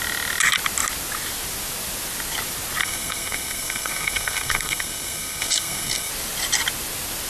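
Scattered sharp clicks and taps recorded underwater: a loud pair about half a second in, then looser clusters of smaller clicks over the next six seconds, over a steady hiss.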